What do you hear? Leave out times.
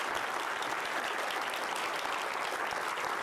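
Audience applauding.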